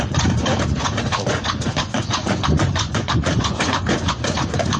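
Shod hooves of a young draught horse clip-clopping steadily on a snowy road as it pulls a cart, with the harness trace chains jingling and the cart wheels rumbling underneath.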